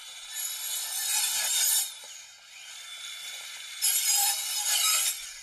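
DeWALT Atomic 20V 4-1/2-inch cordless circular saw running with a steady whine and cutting twice through wooden pallet pickets. Each cut is louder and harsher: one starts about half a second in and lasts over a second, the other about four seconds in.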